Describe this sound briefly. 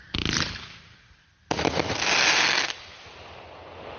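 Fireworks going off.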